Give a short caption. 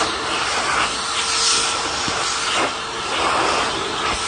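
Filter Queen Majestic canister vacuum running steadily, its round dusting brush drawn over a plastic grill housing to suck up fine dust. A rush of air with a faint steady whine under it.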